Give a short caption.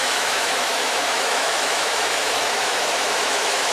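An EP09 electric locomotive hauling passenger coaches approaches and passes.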